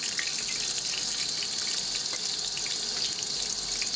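Whole spices (dried red chillies, bay leaves, black peppercorns and cumin) frying in hot oil in an aluminium pressure cooker: a steady sizzle with scattered small crackles.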